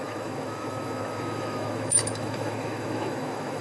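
One sharp, light click about halfway through, with a few faint ticks after it, as paracord is worked on a plastic knife sheath; otherwise only quiet room tone.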